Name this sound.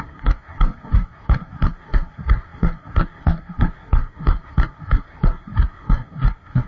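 footsteps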